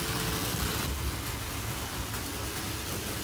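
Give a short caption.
Märklin H0 model train, an E63 electric locomotive hauling tank wagons, running on Märklin metal M-track: a steady rattle of wheels on the rails over the hum of the locomotive's motor.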